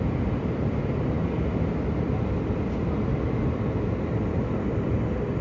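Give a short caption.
Steady cabin noise inside an Airbus A321 airliner in flight: an even, low rushing of engines and airflow that holds at one level throughout.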